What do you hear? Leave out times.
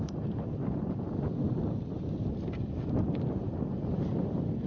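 Wind buffeting the microphone: a steady, uneven rumbling rush, with a few faint knocks.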